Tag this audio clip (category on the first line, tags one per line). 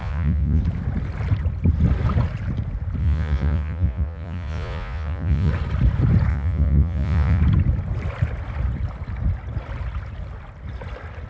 Sound effects > Natural elements and explosions
ambiance
ambient
field-recording
nature
pond
water
wind